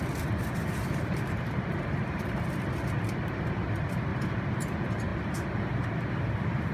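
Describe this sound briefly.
Steady low cabin rumble of an Airbus A380 in flight, the roar of airflow and engines heard from an economy seat, with a few faint clicks.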